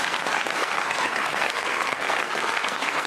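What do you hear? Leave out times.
Studio audience applauding steadily, a welcome for a guest just introduced.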